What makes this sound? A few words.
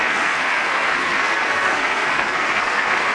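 audience applause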